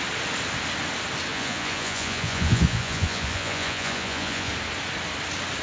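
Heavy typhoon rain falling steadily, a continuous hiss. About two and a half seconds in, a gust of wind briefly buffets the microphone with a low rumble.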